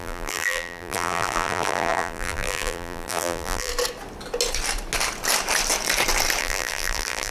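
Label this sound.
cocktail shaker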